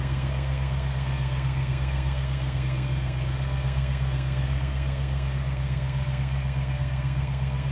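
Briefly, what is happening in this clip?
Carbureted V8 engine of a 1977 Ford truck idling steadily with an even, low note.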